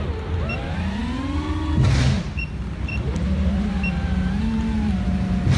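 FPV racing quadcopter's brushless motors and propellers whining, the pitch rising and falling as the throttle changes, heard through the drone's onboard GoPro Hero7 microphone. A brief loud rush of noise comes about two seconds in and again near the end.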